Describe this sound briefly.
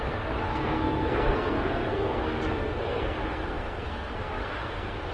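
Rolls-Royce Trent XWB turbofans of a Japan Airlines Airbus A350-900 moving along the runway.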